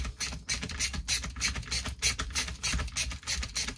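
Ratcheting screwdriver clicking rapidly and evenly, about five clicks a second, as a screw is backed out of a chainsaw's air filter cover.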